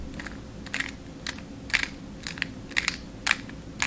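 Square-1 puzzle being turned and sliced through an algorithm: a string of about a dozen short, sharp plastic clicks as the top and bottom layers turn and the middle slice snaps over.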